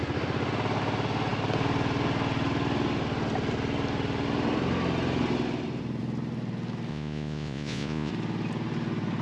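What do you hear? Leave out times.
A utility vehicle's engine runs steadily at low speed while a herd of Kiko goats bleats.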